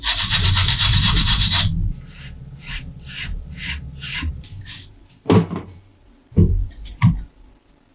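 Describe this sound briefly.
Rubbing and scraping on a freshly welded steel part held in a bench vise.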